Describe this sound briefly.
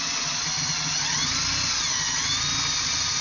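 Power drill with a 1/4 inch bit boring out a 1/8 inch pilot hole.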